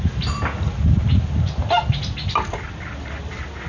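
Thick fermented rice-and-milk mixture being poured from a mug into a plastic bottle, a low sloshing in the first half. A few short calls from farmyard fowl sound in the background, one about half a second in and two more around the middle.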